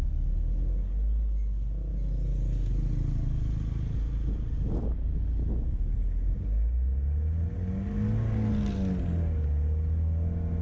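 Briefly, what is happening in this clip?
Car driving on a paved road: steady low engine and road rumble.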